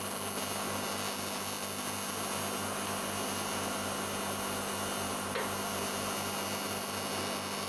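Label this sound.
welding arc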